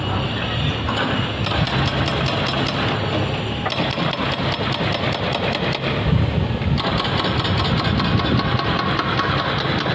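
Construction-site machinery engines running steadily, with many sharp metallic clanks and knocks over them, the mix changing abruptly a few times.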